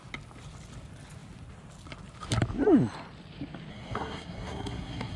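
Scattered clicks and rustling from handling fishing gear and a freshly landed bass on grass. About two and a half seconds in there is a loud thump, then a short sound that slides down in pitch.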